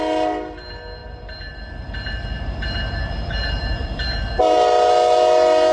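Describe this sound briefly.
Horn of Norfolk Southern 911, an EMD SD70ACe diesel locomotive, sounding the grade-crossing signal: long, long, short, long.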